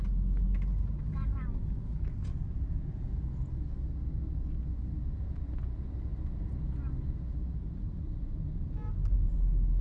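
Steady low rumble of a car's engine and tyres heard from inside the cabin while driving in city traffic, growing a little louder near the end, with faint voices at times.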